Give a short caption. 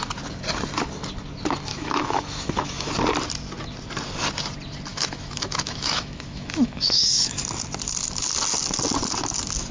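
Handling and opening a cardboard box, with scattered rustles and clicks of the flaps.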